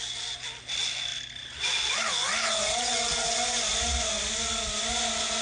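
Micro FPV quadcopter's small brushless motors spinning up about one and a half seconds in with a rising whine, then running on at a steady, slightly wavering pitch as the quad moves under normal control after being flipped back upright by turtle mode.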